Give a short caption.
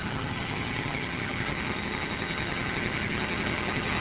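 Massey Ferguson 188 tractor's diesel engine idling steadily, running again after its fuel flow was fixed.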